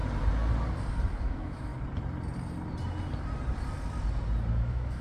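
Outdoor street ambience: a steady low rumble, like traffic on nearby roads.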